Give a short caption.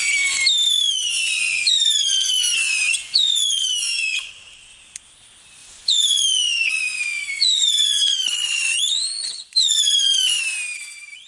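Funke Luftheuler air howler fireworks whistling one after another.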